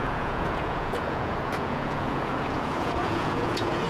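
Steady rumble of road traffic and vehicle engines, with a few faint clicks.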